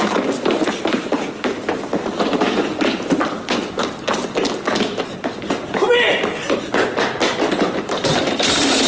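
Running footsteps with repeated thuds and taps, and a brief voice sound about two-thirds of the way through. Near the end comes a louder rush of noise as cardboard boxes are knocked over.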